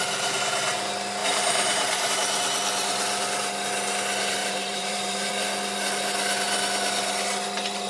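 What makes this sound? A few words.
band saw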